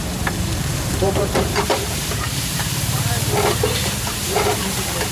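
Chopped onions sizzling in hot oil in a frying pan on a gas burner, with a metal spatula scraping and clinking against the pan every second or so as they are stirred.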